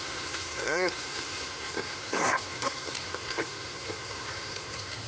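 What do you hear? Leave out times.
Puppies whimpering: a few short, wavering high cries.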